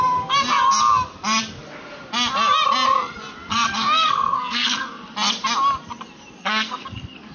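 A flock of Indian peafowl calling: a dozen or so short, loud calls, often in quick runs of two or three, with some birds calling over one another.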